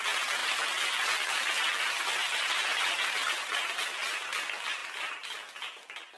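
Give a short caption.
Audience applause: many people clapping at once, steady.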